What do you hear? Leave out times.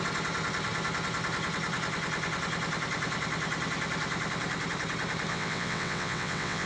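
A small tour boat's engine running steadily under way, a rapid, even chugging.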